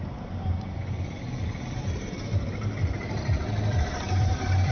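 A motor vehicle engine running with a low, uneven rumble.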